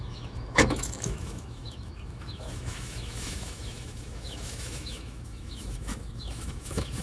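A car's trunk latch releasing with one sharp click about a second in, then a few light knocks near the end as the trunk is loaded, over a steady low hum.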